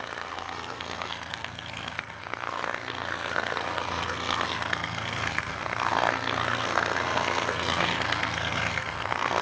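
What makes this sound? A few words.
aircraft engine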